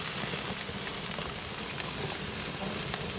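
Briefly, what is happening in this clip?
Salmon steaks sizzling on a hot grill grate: a steady hiss. A few short clicks and scrapes of metal tongs and a spatula come as the steaks are turned.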